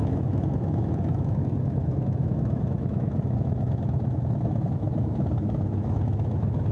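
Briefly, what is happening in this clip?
Cruiser-style motorcycles riding slowly past in a line, their engines giving a steady, deep exhaust rumble.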